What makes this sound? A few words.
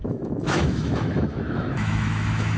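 gunfire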